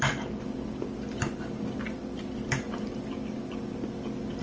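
A fork clicking against a ceramic plate a few times, the first click about a quarter second in the loudest, with quiet chewing between. A faint steady hum sits underneath.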